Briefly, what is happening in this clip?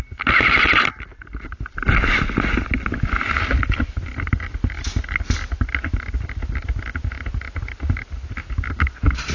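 Airsoft rifle firing several full-auto bursts, each a fast rattle of shots.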